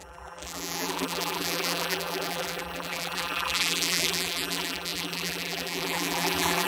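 Sea surf: small waves breaking and washing up a beach, a steady rushing that grows louder about half a second in and swells again near the end as a wave breaks.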